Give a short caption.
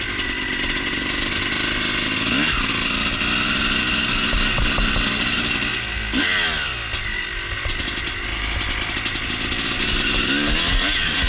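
Kawasaki KX250 motocross bike's engine running and being revved, its pitch rising and falling several times, heard from a helmet-mounted camera with frequent knocks and bumps on the microphone.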